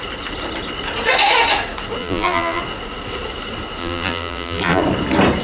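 African pygmy goats bleating: a short bleat about a second in, a fainter call soon after, and another bleat about four and a half seconds in.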